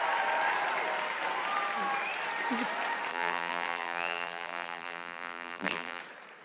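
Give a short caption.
Large audience applauding and cheering.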